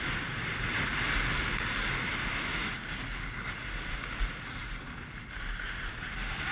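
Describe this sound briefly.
Skis scraping and carving over packed snow on a fast descent: a steady hiss that swells and eases with the turns.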